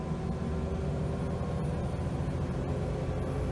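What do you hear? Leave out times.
Scania L94UB bus with a ZF automatic gearbox, heard from inside the saloon, pulling hard.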